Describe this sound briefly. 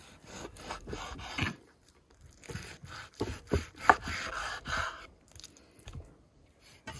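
Large kitchen knife slicing through raw beef and knocking down onto a wooden cutting board, in three runs of strokes with short pauses between.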